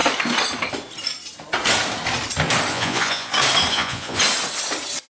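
Glass and bottles breaking as things in a room are smashed with a swung stick: a dense run of crashing impacts and shattering glass that cuts off suddenly about five seconds in.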